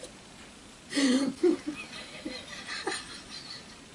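Soft laughter and chuckling from a couple of people, a short burst about a second in, then fainter breathy chuckles.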